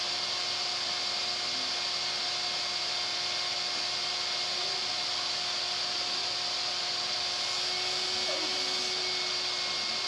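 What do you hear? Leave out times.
Household vacuum cleaner running steadily through its hose, a constant whine over a hiss.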